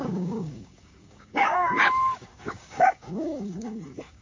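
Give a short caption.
Dogs barking at play in short sharp barks.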